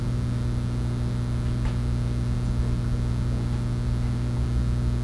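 Steady electrical mains hum at about 60 Hz and its overtones, with one faint click about two seconds in.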